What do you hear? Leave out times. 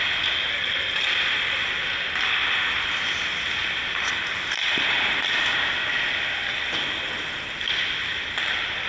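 Ice hockey shooting practice: a steady hiss of skates and the rink, broken by several sharp cracks of sticks shooting pucks and pucks striking the goalie.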